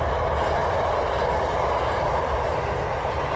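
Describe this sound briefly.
Freight train of tank wagons rolling past close by: a steady rumble of wheels on rails that swells and eases as the wagons go by.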